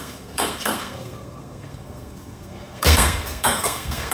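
Table tennis ball clicking against the table and bats: a few clicks near the start, a quiet pause, then from about three seconds in a quick run of sharp clicks, three to four a second, the first one loudest.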